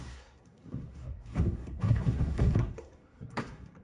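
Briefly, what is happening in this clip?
Hands working a wire through a rubber grommet and plastic trim panels.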